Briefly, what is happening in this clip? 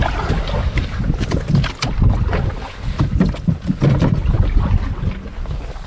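A canoe being paddled through water, with irregular knocks and taps on its metal hull over the low rumble of wind on the microphone.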